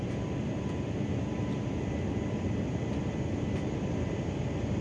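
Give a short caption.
Steady engine and airflow noise inside the cabin of an Airbus A321neo climbing after takeoff, its Pratt & Whitney PW1100G geared turbofans running at climb power. A thin steady whine sits over the dense rushing noise.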